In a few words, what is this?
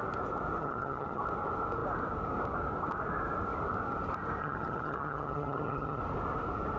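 noise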